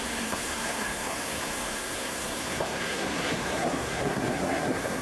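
LNER Peppercorn Class A1 steam locomotive 60163 Tornado and its train rolling slowly past at close range: a steady rumble and hiss with a few light clicks. It grows a little louder as the engine draws level, about four and a half seconds in.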